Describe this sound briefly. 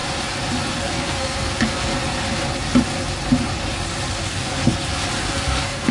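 Mung bean sprouts and glass noodles sizzling in a frying pan as a wooden spatula stirs and turns them, with scattered sharp knocks of the spatula against the pan. The dish is being cooked down to dry off its chicken broth.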